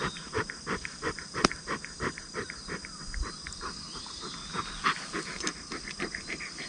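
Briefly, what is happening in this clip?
Bernese Mountain Dog panting in a fast, even rhythm.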